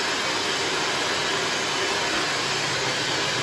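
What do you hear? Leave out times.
Shark upright vacuum cleaner running, sucking air through its hose attachment with a steady rushing hiss.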